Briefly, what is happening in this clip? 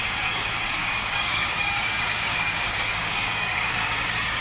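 Band sawmill running steadily, its blade cutting through a squared timber beam fed along a roller table, with a constant low machine hum under the hiss of the cut.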